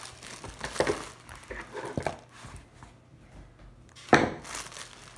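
Stiff glossy plastic cover film on a rolled diamond painting canvas crinkling as it is unrolled and smoothed flat by hand, with one sharp, loud crackle a little over three and a half seconds in.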